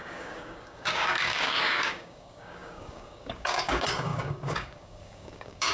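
Protective paper sliding out from under the Z-rail with a scraping rustle for about a second, then light metallic clicks and taps of parts being handled on the aluminium extrusion frame, with a sharper click near the end.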